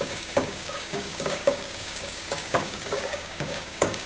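Mashed salted egg yolk frying and foaming in melted butter in a nonstick pan, sizzling while a wooden spoon stirs and scrapes through it, with scattered light knocks of the utensils against the pan.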